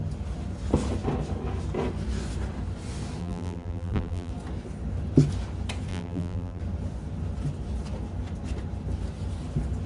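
T-shirt fabric being rubbed and shifted across a wooden tabletop as it is smoothed flat, with soft rustling and a few light knocks, the sharpest about half a second in and just before the middle. A steady low hum runs underneath.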